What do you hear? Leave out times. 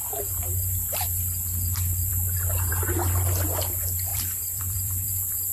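Steady high insect drone over a river, with soft water sounds and a few light knocks from the canoe and fishing gear.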